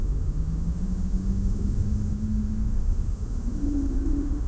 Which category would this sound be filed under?
Soundscapes > Nature